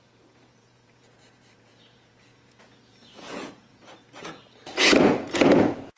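Cordless drill boring a 3/8-inch starter hole through a plywood blank: two loud grinding stretches of the bit cutting wood, stopping abruptly near the end. Before them come a few shorter, quieter scrapes and knocks of the wood being handled.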